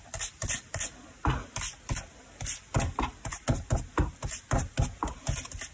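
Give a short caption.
Foam ink blending tool tapping and dabbing on an ink pad and over a stencil on card.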